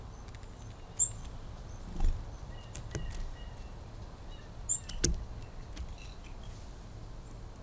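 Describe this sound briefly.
Scattered faint chirps and short calls of small songbirds over a steady outdoor background hiss.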